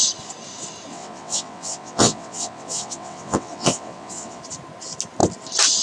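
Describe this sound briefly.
Small clicks and scrapes of a hex driver and screws being worked into the plastic and graphite front end of an RC buggy.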